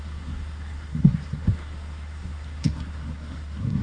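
A few scattered clicks and soft knocks from a computer keyboard and mouse being used at the desk, the loudest cluster near the end, over a steady low electrical hum.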